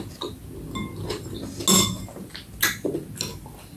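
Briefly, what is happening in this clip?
Close-up eating: quiet chewing and mouth sounds, broken by sharp clinks of a metal spoon against a ceramic bowl and plate.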